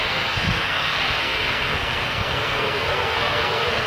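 Jet airliner's engines running steadily as it rolls along the runway, heard from a distance, with a faint steady whine. A brief low thump comes about a second in.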